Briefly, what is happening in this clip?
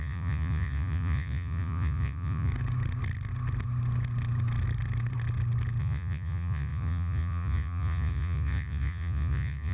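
Yamaha FJR sport-touring motorcycle's inline-four running steadily at road speed, a loud low drone with rushing noise over it, picked up by a camera on the front fairing. A clicking from the loosely mounted camera rides along with it.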